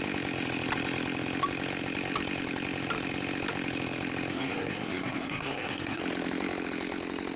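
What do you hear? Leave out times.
Husqvarna 572XP two-stroke chainsaw running at high revs, its pitch swinging up and down.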